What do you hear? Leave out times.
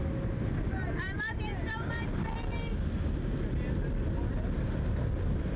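A jump plane's engine drones steadily.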